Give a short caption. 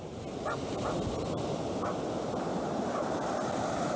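Sea water washing around the feet in the shallows and small waves surging up a black-sand beach in steady surf.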